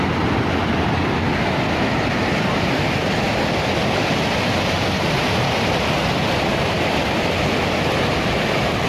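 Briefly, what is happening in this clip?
Steady rush of a shallow mountain stream running fast over a rocky, boulder-strewn bed, with water spilling over a weir upstream.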